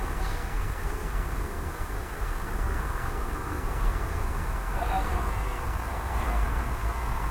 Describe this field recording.
22:58 Brno, Lužánky - park ambience, winter night, (remote microphone: AOM5024HDR | RasPi2 /w IQAudio Codec+)